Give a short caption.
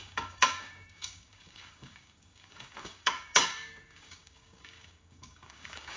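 Steel parts of a JD Squared tube bender clanking as it is set up: about eight sharp metal knocks and clinks that ring briefly, scattered through.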